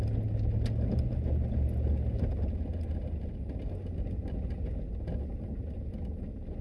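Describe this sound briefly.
Engine and road noise inside the cab of a 1996 Chevy under way.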